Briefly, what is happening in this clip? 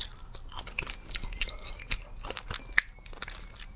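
Cooked crayfish shells cracking and crunching as they are broken apart by hand and bitten, with close-up chewing.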